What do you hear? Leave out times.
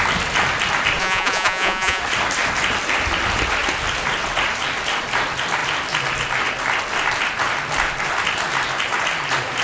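Audience applauding, breaking out all at once and carrying on steadily.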